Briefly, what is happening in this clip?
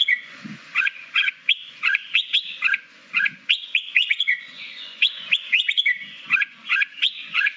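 Red-whiskered bulbul singing: quick runs of short, bright chirping notes in bursts, broken by short pauses between phrases.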